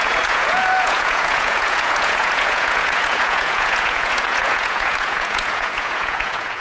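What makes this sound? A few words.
audience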